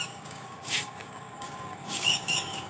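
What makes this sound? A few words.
bird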